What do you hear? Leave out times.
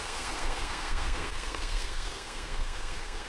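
Creek water running over small rocky waterfalls: a steady rush with a deep rumble underneath.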